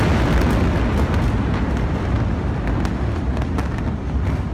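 Aftermath of a massive industrial explosion at a hazardous-chemicals storage site: a loud, continuous deep rumbling roar that slowly eases, with several sharp cracks and pops through it.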